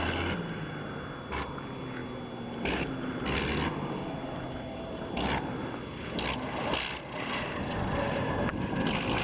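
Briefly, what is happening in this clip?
Fokker Dr.I triplane's 80 hp Le Rhône rotary engine running unevenly through the approach and landing, its power surging and cutting in and out in irregular bursts. This is a new engine not making full power; the pilot couldn't find a sweet spot where it would run well.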